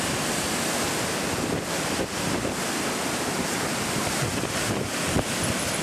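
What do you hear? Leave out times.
Rough ocean surf washing and breaking, with wind buffeting the microphone in a low, fluttering rumble.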